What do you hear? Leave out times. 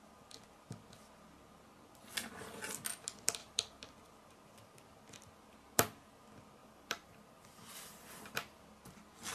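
Small plastic Lego plates being handled and pressed together on a wooden tabletop: scattered sharp clicks and short bursts of light rattling, with a few louder snaps.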